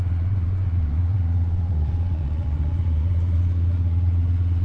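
Side-by-side utility vehicle engine running with a steady low drone, heard from the driver's seat.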